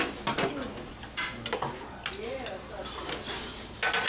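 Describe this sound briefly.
Stainless steel rice bowls and utensils clinking and clattering against a large commercial rice cooker's pot as rice is scooped out.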